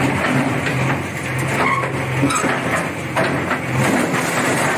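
JCB backhoe loader's diesel engine running as its bucket and arm push down a brick wall, with bricks and masonry clattering and knocking as they fall.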